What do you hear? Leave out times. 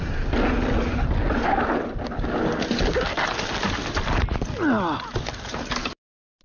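Mountain bike riding noise: a steady loud rush with rattling and clatter from the bike on a rough trail.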